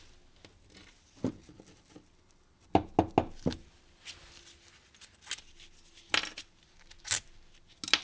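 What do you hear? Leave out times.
Metal parts and hand tools clinking and clattering as an electric string trimmer is taken apart, in irregular knocks.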